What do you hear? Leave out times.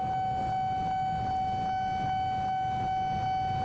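Level-crossing warning siren sounding one loud, shrill, unbroken tone, warning of an approaching train while the barrier is down. Beneath it is the low rumble of waiting motorcycle and car traffic.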